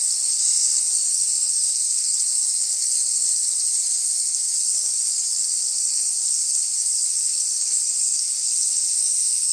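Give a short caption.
Dense, steady chorus of insects: a high, unbroken hiss with no pauses.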